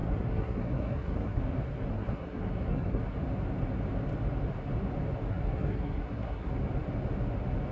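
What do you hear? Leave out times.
A car driving steadily, its engine and tyre noise a low, even hum that holds without change.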